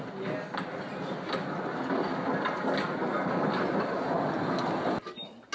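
Small narrow-gauge steam locomotive running slowly past, a dense clanking and hissing with a regular knock about every two-thirds of a second. The sound cuts off suddenly about four and a half seconds in, and a single sharp click follows near the end.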